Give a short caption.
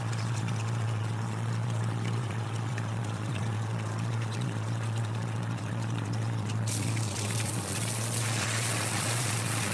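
Water from a pump's discharge hose running into a plastic bucket over a steady low hum from the pump, as the pump's flow rate is measured.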